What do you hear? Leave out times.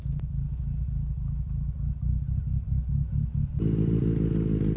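Benelli TNT 600i motorcycle's inline-four engine running steadily while the bike is ridden.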